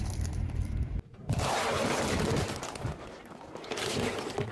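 A car tyre rolling over cartons of hens' eggs: a loud burst of shells cracking and crunching about one and a half seconds in, then a second, shorter crunch near the end. Before that, the tyre crackles as it presses down on a wicker basket.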